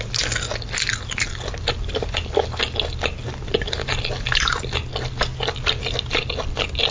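Close-miked chewing of food: irregular small wet clicks and crunches from the mouth, with the soft sound of chopsticks moving black-bean noodles.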